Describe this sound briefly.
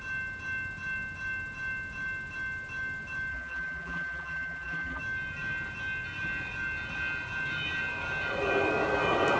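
Railroad crossing warning bells ringing in a fast, even rhythm.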